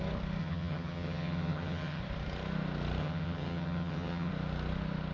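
Small petrol engine of a water pump running steadily, pushing water from a tank through a long hose to flood an ice-skating pond.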